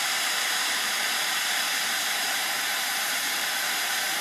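SMD rework station's hot-air handpiece blowing steadily through a straight nozzle at 370 °C, a constant airy hiss.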